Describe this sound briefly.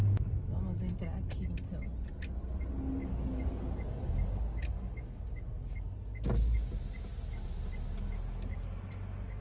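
Car cabin on a highway: steady road and engine rumble as the car drives along.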